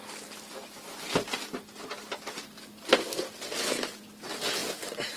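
Clear plastic wrapping bag rustling and crinkling as it is pulled off a new LCD monitor, with a sharp click about a second in and a louder one about two and a half seconds in.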